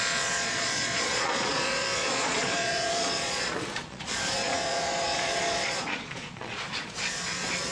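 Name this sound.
hair clippers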